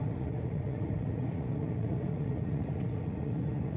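Airport apron bus running, heard from inside the passenger cabin: a steady low rumble of engine and road noise.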